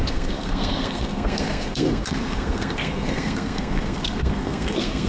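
A whole fried chicken being torn apart by hand on its foil wrapping: soft scattered crackles and rustles, with two dull knocks near the end.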